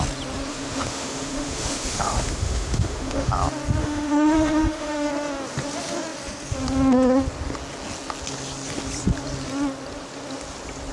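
Steady buzzing of flying insects, mosquitoes and flies, around the microphone. A ptarmigan hen gives two short calls, about four and six and a half seconds in.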